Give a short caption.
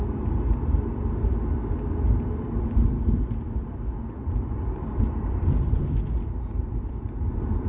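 Cabin noise of a Boeing 737-8200 taxiing, heard from a window seat over the wing: a steady, uneven low rumble of its CFM LEAP-1B engines at taxi power and the wheels rolling.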